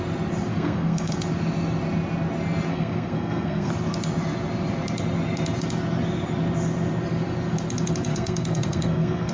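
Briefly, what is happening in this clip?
Short runs of rapid clicking from working a computer's mouse and keys while playing back security-camera footage, repeated many times, over a steady low hum.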